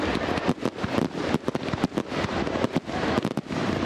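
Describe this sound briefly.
Fireworks display: many aerial bursts going off in quick succession, a dense, unbroken stream of bangs and crackles with no let-up.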